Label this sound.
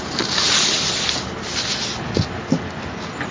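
paper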